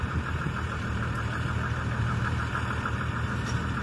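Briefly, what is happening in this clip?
An old truck's engine idling steadily: a low, even hum with a fast, regular clatter above it.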